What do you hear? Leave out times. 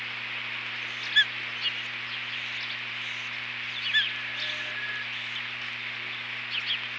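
Ospreys at the nest giving short, high whistled chirps that drop in pitch, scattered singly and in quick runs, over a steady hiss and a low steady hum.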